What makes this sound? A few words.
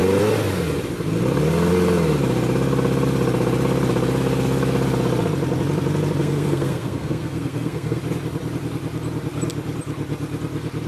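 motorcycle engine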